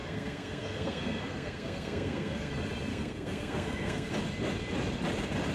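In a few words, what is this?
freight train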